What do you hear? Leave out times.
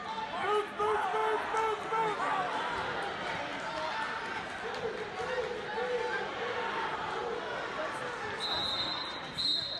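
Spectators in a gym shouting and cheering over one another throughout.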